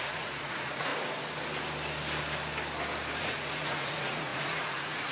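Radio-controlled short-course truck driving on a packed-dirt track: a steady rush of motor and tyre-on-dirt noise with a faint high whine that rises and falls.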